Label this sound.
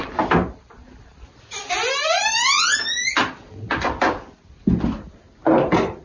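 footsteps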